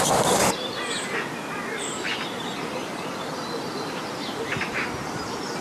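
Hand trowel digging into soil, scraping with two sharp knocks, cut off about half a second in; after that, faint scattered bird chirps.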